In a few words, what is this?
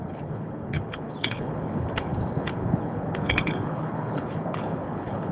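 plastic basket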